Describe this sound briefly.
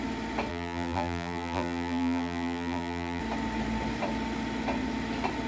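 Trailer-mounted concrete pump running steadily while pumping concrete through the delivery hose.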